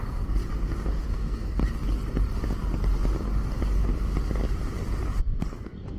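Heavy rain on a flooded street, with many small splashes of water from wading feet and traffic in the floodwater, over a steady low rumble. The high hiss cuts out abruptly about five seconds in.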